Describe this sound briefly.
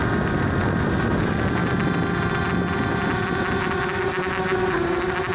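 Blade 200QX quadcopter's brushless motors and propellers whining steadily, heard from the #808 camera mounted on the aircraft, with the pitch shifting slightly as the throttle changes.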